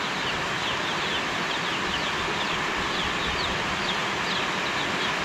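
Steady rain falling, with many short, high chirps from small birds, each dropping in pitch.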